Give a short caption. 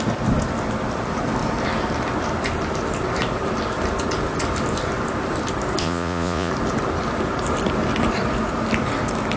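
A kitten eating wet cat food from a ceramic bowl: faint wet chewing and lapping with many small clicks.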